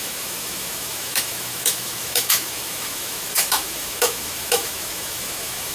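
Eight sharp electrical switching clicks, singly and in quick pairs, from the model railway controller's relays and turnout point motors changing over as the automatic sequence moves to its next step. Near the end a rising rattle begins as an N gauge train starts to roll along the track.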